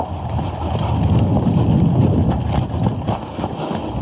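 Wind rumbling on the camera microphone, swelling in the middle, with scattered short clicks and knocks over it.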